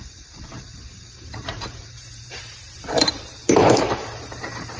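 Small handling noises as a threaded steel bolt is worked into the collar of a vise's ratcheting handle, then a short rattle and a sharp metal clack a little past three and a half seconds in.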